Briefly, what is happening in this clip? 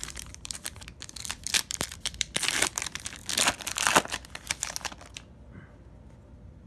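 Foil wrapper of a Panini Prizm football card pack being torn open and crinkled.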